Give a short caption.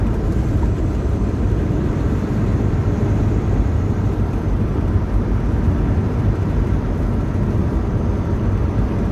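Semi truck driving at a steady speed: a constant low engine and road drone, with no change in pitch.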